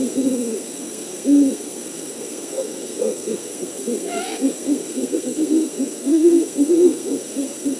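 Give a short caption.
A pair of great horned owls hooting back and forth in a courtship duet, one voice deeper than the other, with many hoots in quick series.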